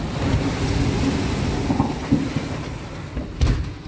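Storm wind and heavy rain rushing in a steady wash of noise that eases off toward the end, with a single thump about three and a half seconds in.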